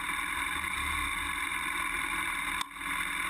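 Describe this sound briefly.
BMW F800GS parallel-twin engine running steadily under load as the motorcycle climbs a steep grassy slope.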